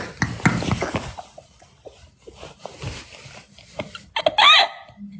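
A man laughing hard in bursts, then two loud, high-pitched shrieks near the end, each under half a second.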